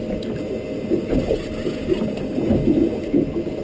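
Muffled low rumble of water against the hull of a small boat, with a few soft knocks.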